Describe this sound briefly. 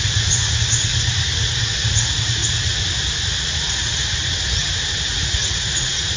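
Cicadas droning steadily in forest, a constant high buzz.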